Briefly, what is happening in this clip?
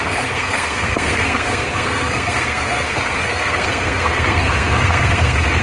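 Steady rushing splash of a lake's spray fountain.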